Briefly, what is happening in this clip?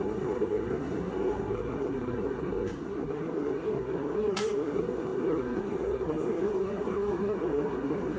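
DEVE hydraulic elevator car in motion, heard from inside the cab: a steady machine hum with a clear steady tone.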